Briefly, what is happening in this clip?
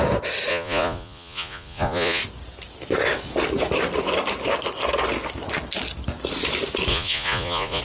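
A person chewing mouthfuls of rice and kimchi stew close to the microphone, with irregular short clicks and taps of a spoon and ladle against the dishes.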